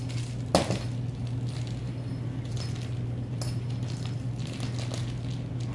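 A small cat toy hitting a hardwood floor with a sharp clack about half a second in, then lighter clicks and scuffs as a cat grabs it and bats it about.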